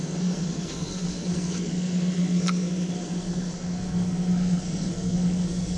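A steady low mechanical hum over a wash of noise, switching on abruptly and running evenly, with one faint click about two and a half seconds in.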